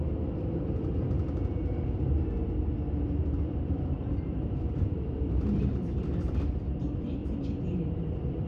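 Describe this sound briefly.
NefAZ-5299-40-52 city bus heard from inside the cabin while under way: the engine's hum rises and falls in pitch as the bus speeds up and slows, over a steady deep road rumble.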